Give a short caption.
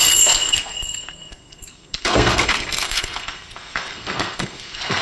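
Newspaper pages rustling as they are folded.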